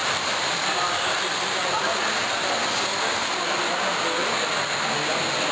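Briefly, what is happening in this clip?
Steady rumbling hiss of O scale model trains running on the layout's track, under indistinct background voices.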